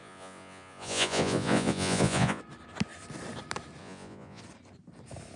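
Handling noise from the recording phone being moved and adjusted close up: a loud spell of rustling with clicks and knocks about a second in, then fainter scattered taps and rubbing.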